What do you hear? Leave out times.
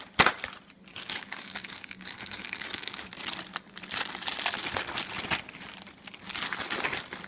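Clear plastic wrapper crinkling as a Husky central vacuum replacement bag is pulled out and unfolded by hand.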